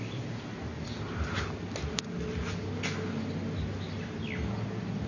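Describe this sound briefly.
Outdoor ambience.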